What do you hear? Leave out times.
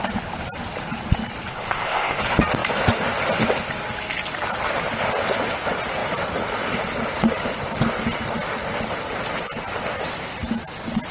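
A dog swimming in a pond.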